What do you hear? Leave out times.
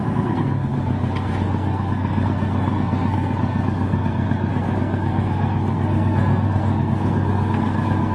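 Engines of a patrol-style motor launch running at low speed while it manoeuvres.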